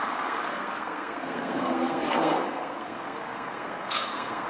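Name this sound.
traffic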